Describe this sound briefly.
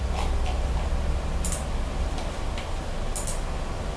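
Irregular clicks of a computer mouse, some in quick pairs or clusters, over a steady low hum.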